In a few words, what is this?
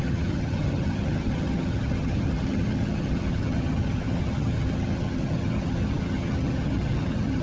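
vehicle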